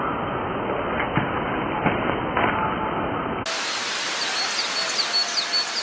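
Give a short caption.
Steady outdoor background hiss with a few faint clicks.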